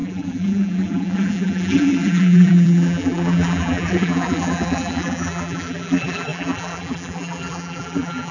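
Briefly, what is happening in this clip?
Jet airliner's engines as it passes along the runway.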